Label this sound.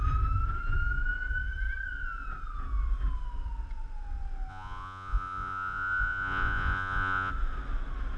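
siren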